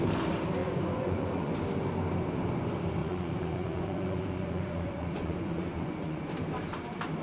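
Iveco Crealis city bus running, a steady drivetrain hum with a slowly wavering whine over it, and a few light clicks or rattles in the second half.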